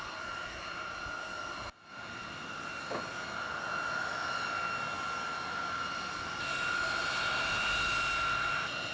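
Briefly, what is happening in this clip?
Jet turbine running steadily: a loud rush of engine noise under a high, constant whine.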